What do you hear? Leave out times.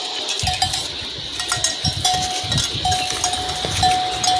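A neck bell on a grazing water buffalo clanking irregularly as the animal moves, each strike ringing briefly on one tone. Low rumbling runs underneath.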